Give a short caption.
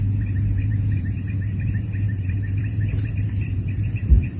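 Steady high-pitched insect chirring from the surrounding grassland over a low rumble.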